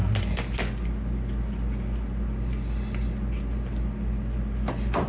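A steady low electrical hum in a small room, with a few light clicks and taps near the start and again near the end.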